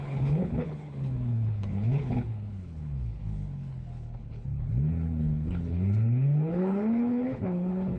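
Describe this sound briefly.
Porsche 991 GT3's flat-six engine heard from inside the cabin, revving up and down as the car accelerates and shifts. The pitch climbs, drops quickly and climbs again several times, with steadier stretches of cruising in between.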